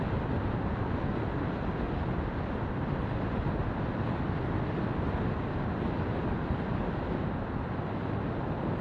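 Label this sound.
motorcycle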